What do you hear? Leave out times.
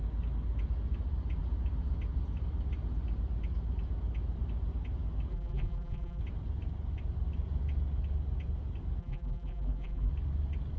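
Car idling at a standstill, a steady low rumble heard inside the cabin.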